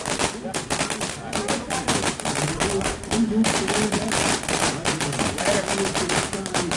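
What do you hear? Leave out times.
Ground firework fountain crackling.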